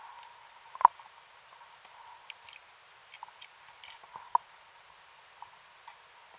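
Underwater, heard through a camera housing: scattered sharp clicks and knocks of a diver's equipment bumping against the concreted wreck. One loud knock comes about half a second in and another about four seconds in, over a faint steady hum.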